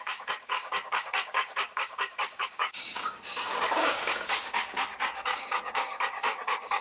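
A young Dogue de Bordeaux (French Mastiff) panting fast and steadily, about five breaths a second. A louder, longer noise comes about three and a half seconds in.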